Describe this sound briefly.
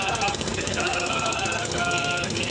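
A motor boat's engine running with a steady rapid knocking pulse, under a voice in long, wavering pitched notes.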